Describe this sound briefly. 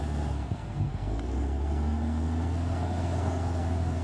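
Caterpillar D6R XL bulldozer's diesel engine running steadily under load as the blade pushes a pile of dirt and rocks, with a thin wavering whine above the low engine drone.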